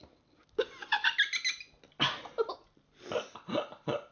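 A high-pitched squeal-like vocal sound about a second in, then a few short breathy vocal sounds, like giggles or sharp breaths, near the end.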